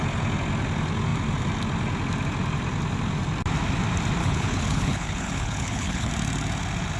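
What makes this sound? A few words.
tractor engine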